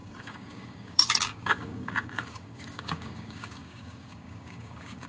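Small handling sounds of a toy cookie mold and dough on a wooden cutting board. A short scraping rustle comes about a second in, followed by a few faint light clicks and taps.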